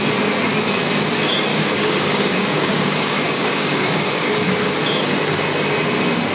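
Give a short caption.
Upright vacuum cleaner running, a steady, even motor noise with no breaks.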